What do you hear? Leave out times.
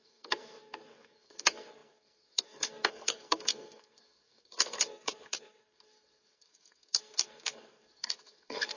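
Sharp cracks of a nailer fired in quick clusters while fixing tongue-and-groove pine boards to the soffit joists.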